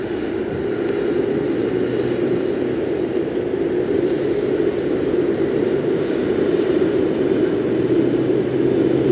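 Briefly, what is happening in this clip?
Low engine drone of passing heavy road traffic.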